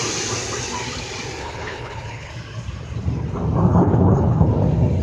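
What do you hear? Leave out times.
A thunderstorm.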